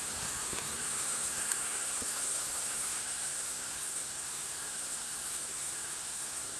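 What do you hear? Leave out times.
Light rain falling on a wet flat roof and leaves, a steady soft hiss of drops.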